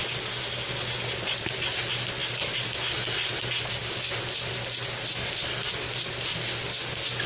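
Graphite pencil scratching on paper in short, quick flicking strokes as fur lines are drawn. The strokes are irregular at first, then settle into an even rhythm of about three a second about halfway through.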